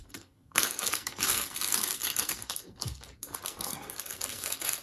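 Hands sifting through a pile of loose plastic Lego bricks on a tabletop while searching for a piece: a dense, continuous clicking and rattling of small pieces, with a plastic parts bag crinkling as it is handled.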